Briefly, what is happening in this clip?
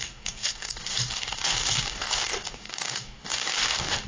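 Plastic wrap and card pack wrappers of a sealed hockey card box being torn and crinkled open by hand, in repeated rustling bursts. A few dull knocks.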